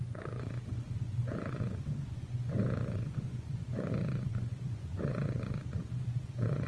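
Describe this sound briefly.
Domestic cat purring.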